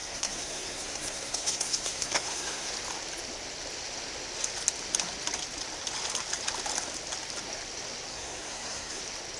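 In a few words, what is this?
creek water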